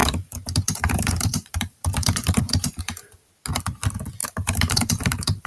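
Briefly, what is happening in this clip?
Typing on a computer keyboard: runs of quick keystrokes broken by several short pauses.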